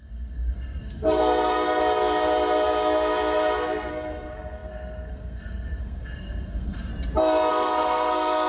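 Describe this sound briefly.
Diesel freight locomotive's air horn sounding a grade-crossing warning: two long blasts and a short one. After the horn, the engine rumble of the lead locomotives grows as the train nears, with a crossing bell dinging over it.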